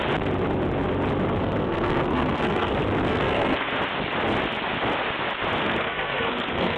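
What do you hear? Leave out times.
Honda Rancher 350 ATV's single-cylinder engine running steadily at speed, mixed with heavy wind buffeting on the microphone.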